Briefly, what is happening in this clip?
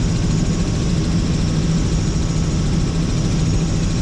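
Helicopter in flight heard from inside its cabin: engine and rotor make a loud, steady drone with a strong low hum and a thin high whine above it.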